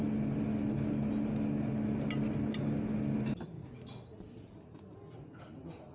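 A steady low machine hum that cuts off suddenly about three and a half seconds in. After it comes a quieter stretch of light clinks from metal serving tongs and dishes.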